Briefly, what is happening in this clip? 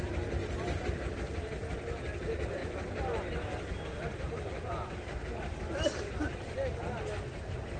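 Busy open-air market crowd: many voices talking at once over a steady low rumble.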